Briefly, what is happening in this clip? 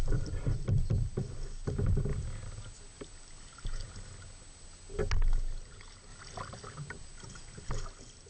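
Kayak paddle strokes in the water, coming in uneven bursts.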